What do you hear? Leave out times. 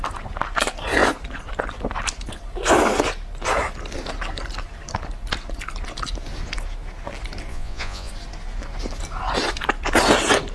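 Close-miked wet chewing and biting of braised pork cockscomb oil (pig mesentery fat), with irregular sticky clicks and several longer slurps as strips of the fatty meat are sucked into the mouth.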